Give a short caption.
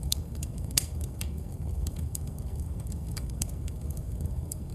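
Wood fire burning in a fireplace: irregular sharp crackles and pops from the burning logs over a steady low rumble.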